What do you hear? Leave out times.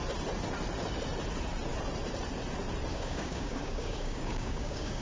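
A freight train of empty coal hopper cars rolling past at speed: a loud, steady rumble of steel wheels on the rails.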